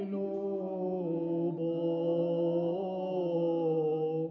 Dobrinj, island Krk, Croatia, liturgical singing - voices from vicinity
sung by the town's choir, recorded in the church before the mass